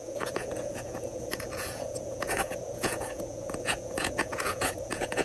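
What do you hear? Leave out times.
Thin metal spatula scraping and ticking against a plastic eyeshadow palette pan as it digs out soft blue makeup.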